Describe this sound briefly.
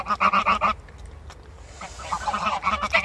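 White domestic geese honking in about six loud bouts of rapid, pulsed calls through the first two-thirds.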